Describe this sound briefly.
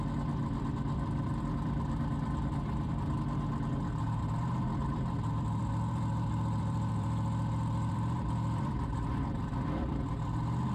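Formula Offroad buggy's engine heard from inside the cockpit, running steadily at low revs.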